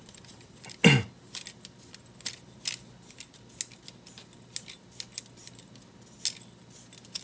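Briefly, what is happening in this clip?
Hands handling a motorcycle rear shock absorber, its coil spring and a nylon rope tied round it: scattered light clicks, taps and rattles of metal, with a few louder knocks.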